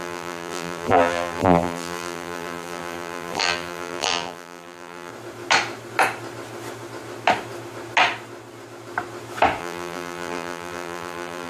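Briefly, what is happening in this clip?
About ten sharp knocks of plywood pieces being handled and set down.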